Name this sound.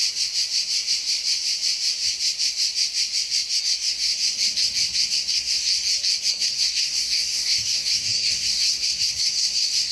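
insects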